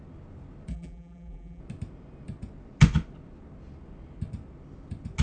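Scattered clicks at a computer keyboard and mouse, several in quick pairs, with one louder click about three seconds in and a quick cluster near the end.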